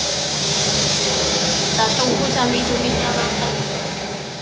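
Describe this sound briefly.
Sliced squid, chillies and spice paste sizzling in a hot aluminium wok: a steady frying hiss as the mix is stirred with a metal spatula.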